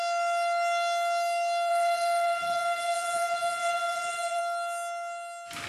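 A loud, steady siren-like tone held at one pitch with a stack of overtones. It swells in at the start, eases slightly near the end and cuts off just before the end.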